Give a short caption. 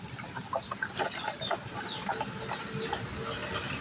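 A plastic spatula stirring shredded jackfruit in coconut milk in a plastic basin: irregular small clicks and scrapes against the basin with wet sloshing.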